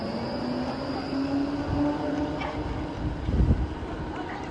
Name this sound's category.
Sound effects > Vehicles